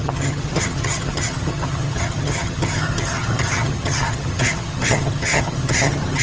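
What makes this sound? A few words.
stylus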